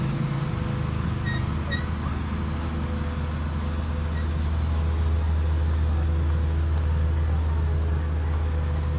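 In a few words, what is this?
engine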